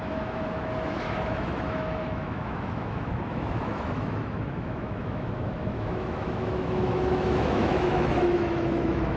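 Highway traffic passing at speed: a steady rush of tyres and engines, growing louder from about six and a half seconds in as a semi-truck goes by close.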